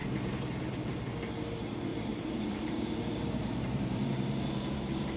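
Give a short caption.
Mercedes-Benz OC500LE city bus heard from inside the passenger cabin as it drives, its engine drone rising and falling in pitch as the bus speeds up and slows.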